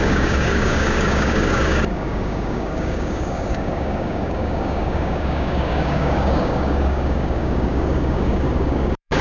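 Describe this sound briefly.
Road traffic heard from inside a car: a steady low engine hum under road noise.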